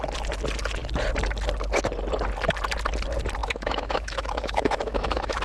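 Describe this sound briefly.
Mukbang eating sounds of palak paneer and rice played back sped up: a dense, continuous run of fast wet chewing and mouth smacks, with fingers squelching through the gravy-soaked rice.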